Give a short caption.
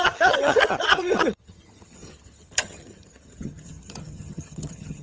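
A man's voice from a short inserted film clip.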